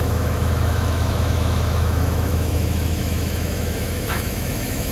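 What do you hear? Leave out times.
Large diesel engine idling steadily, a low hum.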